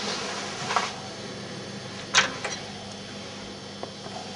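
Small fly-tying scissors snipping at a tube fly: a few faint, short clicks, the clearest about two and a half seconds in, over quiet room tone.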